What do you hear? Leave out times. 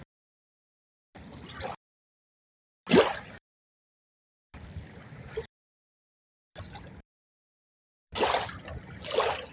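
Small waves lapping and washing in over a sandy shore, heard in six short bursts that each cut off abruptly into silence.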